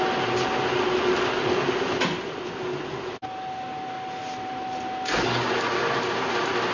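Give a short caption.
Hamilton metal lathe running under power, its gear drive giving a steady whine and clatter, while a small drill bit in the tailstock chuck bores through the spinning steel hex stock.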